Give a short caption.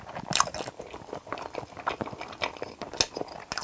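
Close-miked eating of fried chicken drumsticks dipped in cheese sauce: crunchy bites into the coating and wet, sticky chewing, with many sharp crackles and smacks.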